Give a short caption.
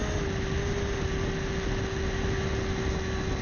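A radio-controlled model airplane's motor and propeller running steadily, heard from the camera on the plane, with air rushing past.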